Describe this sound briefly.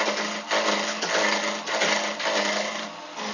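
Wood lathe spinning a layered wood blank while a hand-held turning tool cuts into it: a continuous rasping scrape with rapid chatter. It breaks off briefly a few times as the tool lifts from the wood.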